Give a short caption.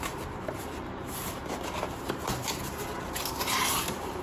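Unboxing handling noise: a plastic mailer bag rustling and tearing, cardboard box flaps being pulled open, and a styrofoam block rubbing and scraping.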